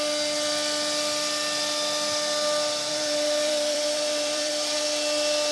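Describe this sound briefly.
CNC router spindle running at a steady high whine while its bit cuts grooves into a wooden panel, with the rasp of the wood being cut.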